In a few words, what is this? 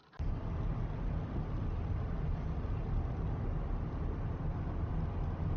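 car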